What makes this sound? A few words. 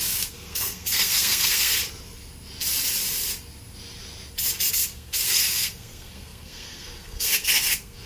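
aerosol spray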